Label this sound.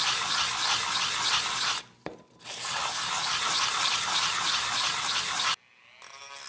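rotary tool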